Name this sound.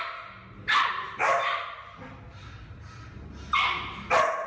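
puppy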